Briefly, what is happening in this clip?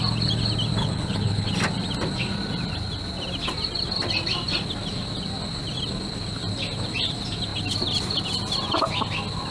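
Hen feeding at a tray of grain.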